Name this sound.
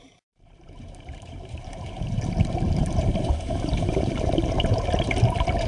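scuba bubbles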